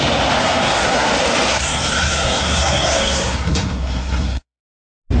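Electric drag-race vehicle running on the strip: a loud rushing noise with a steady high-pitched electric whine in the middle. It cuts off abruptly about four seconds in.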